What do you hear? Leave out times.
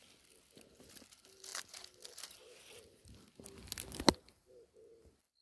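Soil and dry leaf litter crackling and rustling as they are scraped and handled.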